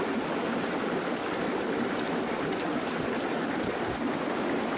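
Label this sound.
stream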